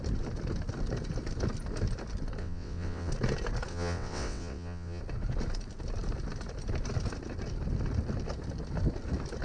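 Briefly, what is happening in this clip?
Mountain bike ridden fast down a dirt woodland trail: wind rushing over the bike-mounted microphone, with tyres running on dirt and the bike rattling and knocking over bumps.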